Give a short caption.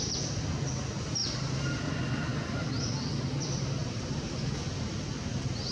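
Outdoor ambience with birds calling.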